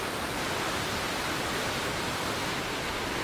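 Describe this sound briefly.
Waterfall and mountain stream rushing steadily.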